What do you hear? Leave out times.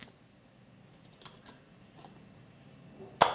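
Small glass clip-top jars being handled: light clicks and taps of glass lids and wire clasps.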